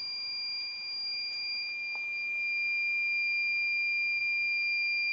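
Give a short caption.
Iliminator 1750 W inverter's low-battery alarm screaming as one continuous high-pitched tone. It is warning that it is about to shut down as the battery bank sags to 10.6 volts under the heater's load.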